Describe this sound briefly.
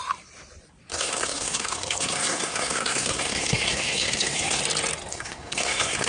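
Teeth being brushed with a toothbrush.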